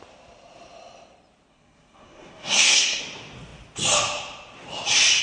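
Three forceful, breathy exhalations from martial artists striking in paired sparring, each about half a second long, the first about two and a half seconds in and the others roughly a second apart.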